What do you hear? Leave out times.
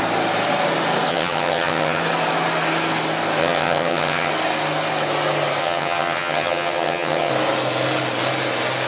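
Diesel farm tractor engine running hard under load as it pulls a weight sled, its pitch slowly sinking as it lugs down.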